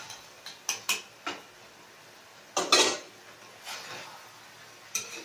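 Metal utensil scraping and clinking against a metal frying pan while stirring chicken wings in adobo sauce: a string of short scrapes and clinks, the longest and loudest about two and a half seconds in.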